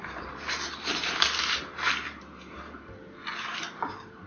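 Baking paper crinkling and rustling in several short bursts as hands press a sheet of shortcrust pastry on its paper into a glass quiche dish.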